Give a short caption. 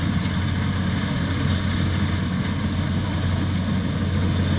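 Kubota DC70 rice combine harvester's diesel engine running steadily under load as it cuts and threshes, a low hum with a rushing wash of machinery noise.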